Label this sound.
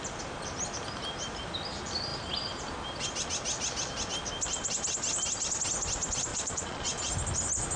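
honeyeater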